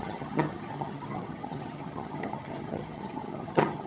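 Metal fork clicking against a stainless steel saucepan a few times, with the sharpest click near the end.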